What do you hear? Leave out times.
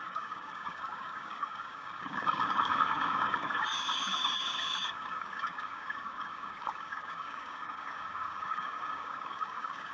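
A scuba diver breathing through a regulator underwater: slow, repeated swells of exhaled bubbles, each paired with a short hiss from the regulator, several breaths in a row.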